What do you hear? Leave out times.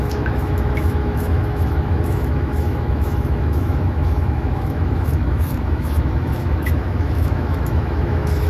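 Blackland Dart double-edge safety razor scraping through lathered stubble in many short strokes, over a steady low hum.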